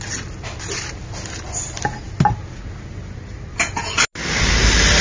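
Spatula scraping and tapping against a stone mortar as gado-gado vegetables are tossed in peanut sauce, a few light knocks and clicks. Just past four seconds it cuts to a steady, louder rush of roadside traffic noise.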